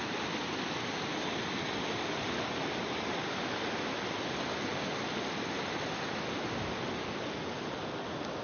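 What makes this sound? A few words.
rushing water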